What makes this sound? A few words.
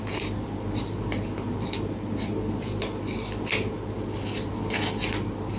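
paper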